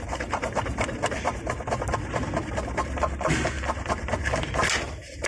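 Porsche Cayenne Turbo water pump pulley spun by hand with the drive belt off, its bearing giving a fast, rough rattling grind over a steady low hum, with one sharp click about four and a half seconds in. The noisy water pump bearing is the suspected cause of the engine's constant whine.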